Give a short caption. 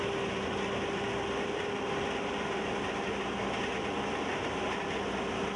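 SAKPATTANA KM-AMT No.9.9 corn combine harvester running steadily while cutting standing corn.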